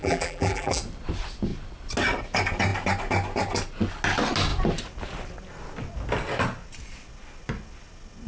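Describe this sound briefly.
Cloth and tools being handled on a tailor's cutting table: a scattering of light clicks and taps, in small clusters, as folded fabric is lined up and worked.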